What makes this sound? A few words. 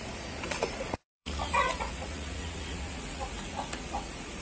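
chicken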